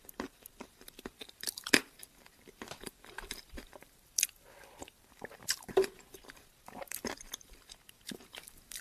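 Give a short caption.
Close-miked chewing of a mouthful of soft, crumbly shortbread, with wet mouth smacking and many sharp lip and tongue clicks.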